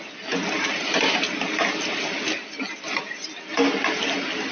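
A spoon stirring and scraping onion paste and ground spices as they fry in oil in a pot, with irregular scrapes and clinks against the pot over a light sizzle. This is the masala being roasted (bhuna) for a kofta gravy.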